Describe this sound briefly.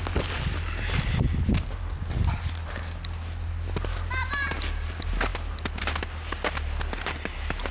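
Footsteps crunching in snow: a run of irregular crisp crunches as someone walks over snow-covered ground, over a low steady rumble on the microphone.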